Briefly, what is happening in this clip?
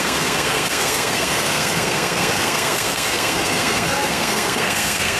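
Tea-packaging line machinery running: a steady, dense mechanical clatter from the conveyor and packing machines.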